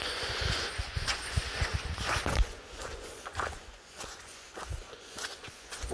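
Footsteps of a person walking on a dirt forest path covered in needles, irregular soft steps with one sharp snap about halfway through.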